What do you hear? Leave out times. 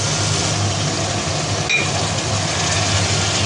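Chicken frying in tomato masala and yogurt in an aluminium kadhai, a steady sizzle as it is stirred with a spatula.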